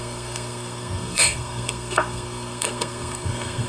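A single sharp snap about one and a half seconds in, followed by a few softer clicks from a deck of playing cards being handled, as the King of hearts on top of the deck changes to the Two of clubs.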